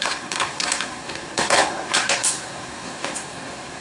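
Irregular small clicks and taps of a screwdriver working a screw in the plastic bottom case of a netbook, with knocks from handling the case, in small clusters; the loudest click comes a little under halfway through.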